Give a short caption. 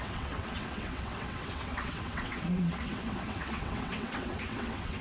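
Young macaques eating burger pieces off plastic plates: faint scattered clicks, ticks and soft squishy sounds of food being handled and chewed.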